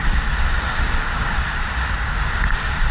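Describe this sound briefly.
Mountain bike descending a dirt trail at speed: a steady rumble and hiss of wind and tyres on packed dirt, with frequent sharp clicks and knocks as the bike rattles over bumps.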